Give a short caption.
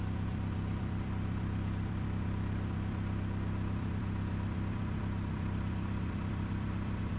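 An engine running steadily at one constant speed, a loud unchanging drone.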